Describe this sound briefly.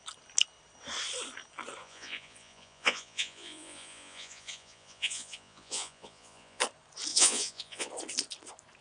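Close-up chewing and biting of roast duck: wet mouth smacks and crunchy bites as many sharp clicks in quick, irregular succession.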